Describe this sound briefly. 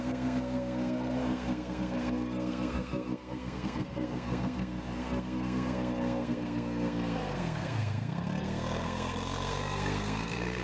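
Side-by-side UTV engine held at high revs as it drives through muddy water.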